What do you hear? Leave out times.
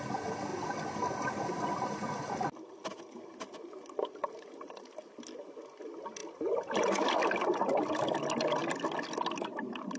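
Underwater sound of scuba diving.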